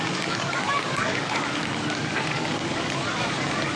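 Busy street ambience: traffic running steadily under a babble of voices, with scattered clicks and knocks.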